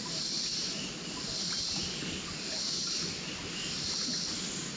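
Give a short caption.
Woodland ambience.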